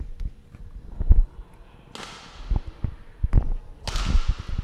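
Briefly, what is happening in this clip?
A badminton rally.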